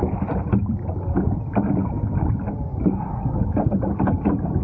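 Seawater sloshing and lapping against a floating jetboard, with irregular small splashes as the rider in the water moves alongside it.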